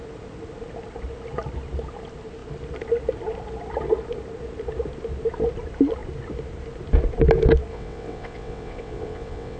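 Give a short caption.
Underwater sound picked up by a camera below the surface.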